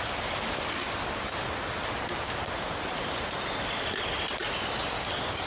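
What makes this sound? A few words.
knocks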